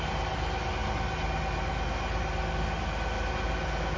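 LNER Azuma (Class 800) bi-mode train's diesel power units idling at a standstill: a steady low drone with a constant high whine over it.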